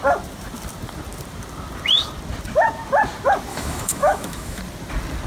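Hog-hunting dogs barking in short, separate barks, about six in a few seconds, with one higher rising yelp about two seconds in: the dogs have found a hog and are baying it.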